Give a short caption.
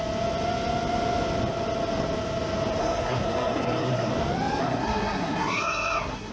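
FPV racing quadcopter's LD Power 2305 2750KV brushless motors spinning DalProp Cyclone 5050 props, recorded on board with wind rush. The motors whine at a steady pitch.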